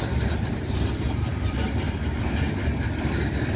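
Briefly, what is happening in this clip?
Freight cars rolling past, among them boxcars, a covered hopper and bulkhead flatcars loaded with rail. Their steel wheels make a steady heavy rumble on the track, with clicks as they cross the rail joints.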